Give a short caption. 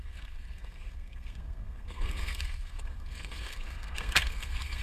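Hooked cobia thrashing and splashing at the surface beside a kayak, in several bursts of splashing.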